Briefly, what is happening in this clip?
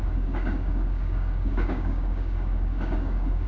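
Sea Side Liner diesel train running along the track, heard from the driver's cab: a steady low rumble, with the wheels clicking over rail joints again and again.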